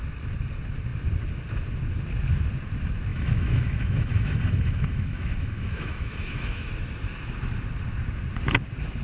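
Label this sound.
wind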